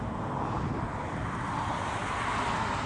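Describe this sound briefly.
Wind buffeting the microphone with a steady low rumble.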